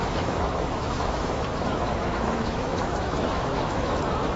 Esslingen am Neckar, Deutschland - Am Postmichelbrunnen
Policemen on horseback pass by
Sony PCM-D50
Esslingen, Germany, 10 January 2014